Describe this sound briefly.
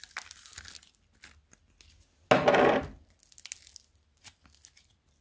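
Slime and soft modelling clay being squeezed, stretched and pulled apart by hand over a bowl of foam beads: irregular sticky tearing and crackling.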